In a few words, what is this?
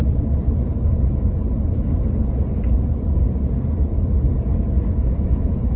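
rumble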